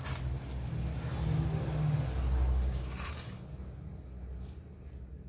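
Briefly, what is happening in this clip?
A long-handled tool scraping and digging into dry soil in several short strokes.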